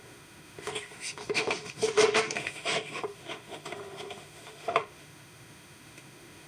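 A pet silver fox moving about and nosing around: a quick run of small dry clicks and crackles for about four seconds, cut off sharply about five seconds in.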